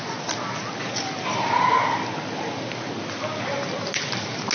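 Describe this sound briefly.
Rose-ringed (Indian ringneck) parakeets.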